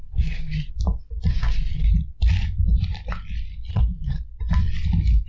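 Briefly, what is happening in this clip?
Sliced cucumbers in an oily sesame dressing being stirred and tossed with a silicone spatula in a ceramic bowl: irregular wet squelching and slapping.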